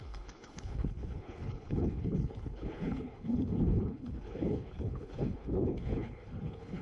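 Footsteps of a person moving quickly on grass: low, regular thumps a little more than twice a second, with gear jostling and wind buffeting the body-worn microphone.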